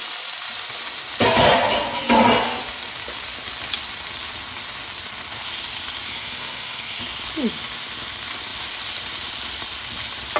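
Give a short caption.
Chicken tikka skewers frying in oil in a large frying pan: a steady sizzling hiss.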